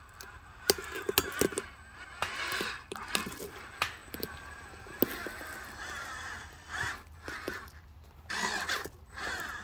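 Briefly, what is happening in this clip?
Electric motors of radio-controlled construction models whining, the pitch rising and falling as they work.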